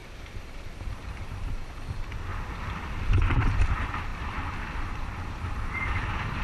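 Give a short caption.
Mountain bike rolling fast down a dry dirt singletrack.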